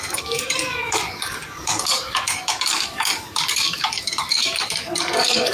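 Metal spoon stirring ice cubes in a glass of almond sherbet: light, irregular clinks of the spoon against the glass and the ice.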